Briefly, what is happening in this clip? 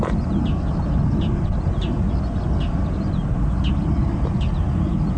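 Outdoor seaside ambience.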